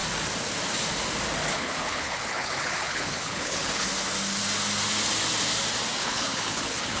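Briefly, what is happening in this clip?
Road traffic and diesel excavators at roadworks, a steady mix of engine and tyre noise.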